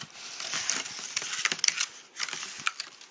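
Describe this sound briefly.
Plastic wrapping being crinkled and torn off a box, an irregular rustling with scattered sharp crackles and clicks.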